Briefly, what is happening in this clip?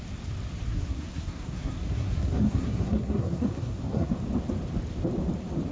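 Steady rain falling.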